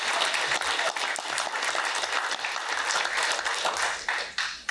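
Audience applauding: a burst of many hands clapping together that thins out to a few last separate claps near the end.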